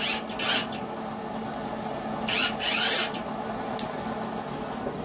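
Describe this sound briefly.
A few sharp clicks and a short scraping rustle as the welding gear and work are handled, over the steady hum of a switched-on MIG welder that is not striking an arc. The welder is failing to weld, which the owner puts down to rusty MIG wire.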